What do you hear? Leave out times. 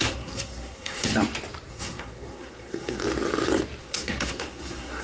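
A metal spoon clinking and scraping against a stainless steel tray, a few sharp clinks apart.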